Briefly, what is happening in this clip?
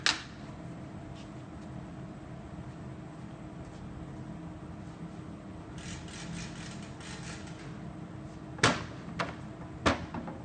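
Scattered clicks and knocks of a table saw's blade guard and a tape measure being handled on the metal saw table.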